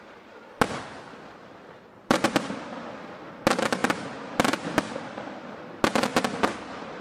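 Aerial firework shells bursting in sharp bangs: two single reports about a second apart, then quick clusters of several bangs, each trailing off in a rolling echo.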